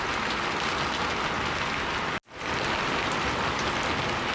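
Soft, steady rain falling, a background rain recording. About halfway through it cuts out for an instant and fades straight back in.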